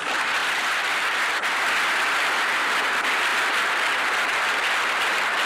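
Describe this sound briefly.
Large audience of delegates applauding.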